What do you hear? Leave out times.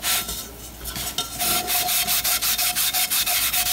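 A hand with a wet paper towel rubbing the outside bottom of a Calphalon pot as the exterior coating wipes off.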